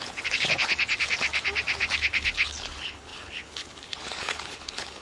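Forest ambience: a rapid, high chirping trill of about a dozen pulses a second lasts a little over two seconds. It then gives way to scattered light clicks and crackles.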